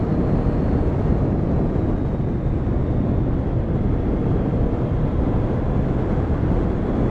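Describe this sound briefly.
Triumph Street Triple S 660 cc three-cylinder engine running on the move.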